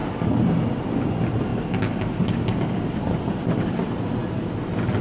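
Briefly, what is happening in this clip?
Fireworks going off in a dense stream of crackles and pops over a steady rumble.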